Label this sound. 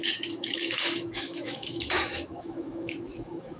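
scissors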